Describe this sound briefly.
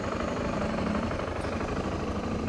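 Motorcycle engine running as the bike moves off and rides along at road speed, under steady wind rush on the bike-mounted camera's microphone.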